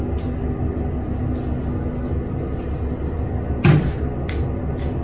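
A single sharp knock about three and a half seconds in, the loudest sound, with a few faint small clicks over a steady low hum.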